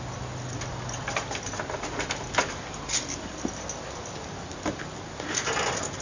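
Scattered metallic clinks and clatters as the metal parts of a steel-drum grill are handled, a round metal plate lifted out of the drum, with a short run of rattling about five and a half seconds in.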